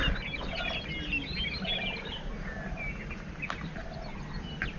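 Several kinds of wild birds chirping and calling: a flurry of quick high chirps over the first two seconds, with a lower call repeated about once a second. A single sharp click sounds a little past halfway.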